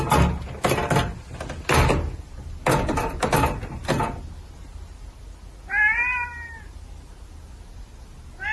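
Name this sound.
cat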